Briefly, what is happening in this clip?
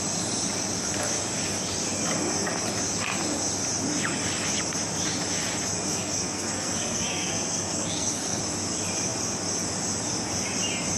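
Steady high-pitched chirring of insects.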